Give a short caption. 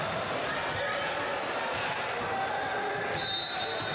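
Gym noise during a volleyball rally: many overlapping voices of players and onlookers echoing in the hall, with sharp knocks of the ball being hit.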